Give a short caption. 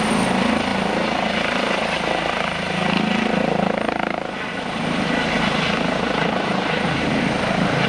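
Trauma helicopter flying, its rotor chop and turbine running steadily and loudly.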